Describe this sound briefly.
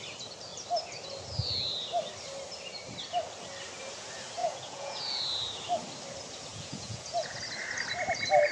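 Birdsong from several birds.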